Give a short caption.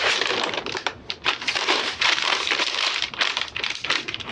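Parchment paper crinkling and rustling as dough is rolled out under it with a rolling pin and the top sheet is peeled away.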